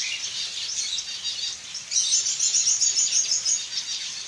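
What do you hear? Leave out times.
A flock of small caged finches, zebra finches among them, chirping and chattering without a break in high, short calls.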